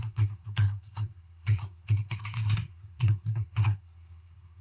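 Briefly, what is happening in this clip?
Typing on a computer keyboard.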